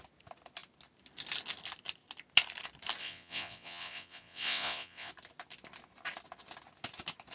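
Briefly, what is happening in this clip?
Foil wrapper of an Upper Deck hockey card pack crinkling and tearing as it is opened by hand, in an irregular run of crackling bursts.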